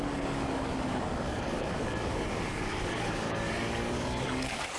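Sport motorcycle engine running under way, heard through heavy wind rush on a helmet-mounted microphone. The engine note eases slightly in the first second, then climbs slowly as the bike accelerates, and drops away near the end with a few sharp clicks.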